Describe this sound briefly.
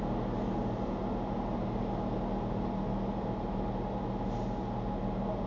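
Steady mechanical hum of a running machine, with a constant low tone and a higher whine. There are a few faint brushing sounds as the seat belt webbing is handled.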